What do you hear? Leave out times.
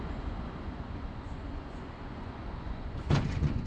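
Steady road-vehicle rumble and noise.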